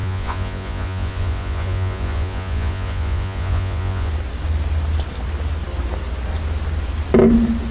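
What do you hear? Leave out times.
Pot of beef and radish soup simmering on the cooker, a steady bubbling hiss with a few faint clinks of the spoon.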